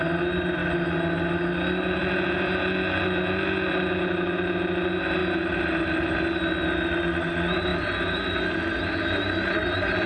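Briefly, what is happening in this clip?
A multirotor drone's electric motors and propellers whirring steadily, picked up by the onboard GoPro's microphone. Several held tones rise and fall slightly in pitch as the throttle changes.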